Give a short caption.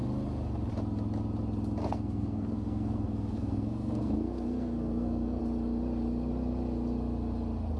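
ATV engine running close up.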